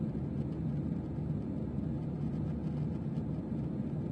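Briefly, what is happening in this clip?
Airliner cabin noise in flight: a steady mix of jet engine and airflow noise heard from a window seat.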